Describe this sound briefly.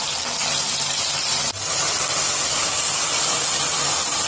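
Masala-coated chicken pieces sizzling steadily as they fry in hot oil in a pan.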